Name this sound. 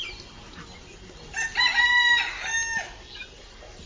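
rooster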